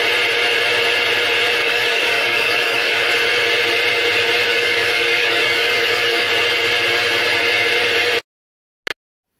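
Home-built milling machine running steadily as its spindle drills a key hole through the joint between a steel flange and the mill taper, a constant whir with steady tones in it. It cuts off abruptly about eight seconds in, and a single click follows.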